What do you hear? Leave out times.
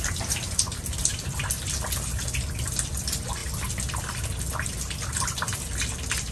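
Meltwater from thawing ice dripping off the eaves and ice-coated trees: a dense, irregular patter of many separate drips over a low steady background noise.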